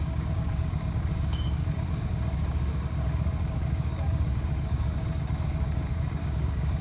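Motorcycle engine idling steadily, an even low rumble.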